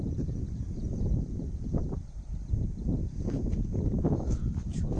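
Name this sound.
wind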